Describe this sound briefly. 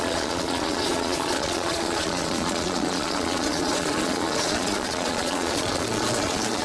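Water pouring steadily from a small fountain spout into a koi pond, splashing on the surface, with a faint low hum that comes and goes underneath.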